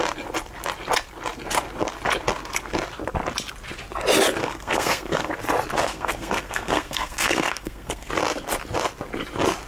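A person chewing a mouthful of a wrapped vegetable roll close to a clip-on microphone: a quick, irregular run of chewing clicks, with louder chews about halfway through and again near the end.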